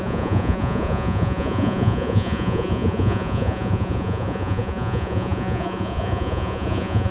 inside the museum at the exhibition nam june paik award - here sound of a videoinstallation showing parallel different work situations
soundmap d - social ambiences, art spaces and topographic field recordings
Düsseldorf, Germany, January 2011